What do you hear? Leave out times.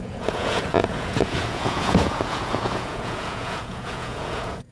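Handling noise: scraping, rubbing and knocking of plastic toys and of the camera being moved about.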